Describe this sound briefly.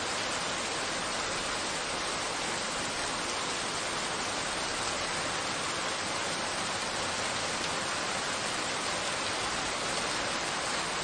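Steady rain sound, an even hiss that does not change.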